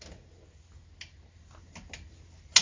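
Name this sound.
hose clip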